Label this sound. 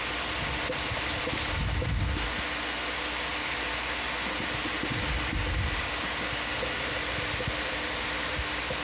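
fan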